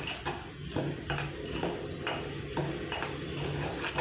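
Steel spoon scraping and clinking against a stainless steel bowl while stirring a dry, crumbly ground-biscuit cake mix, about two strokes a second.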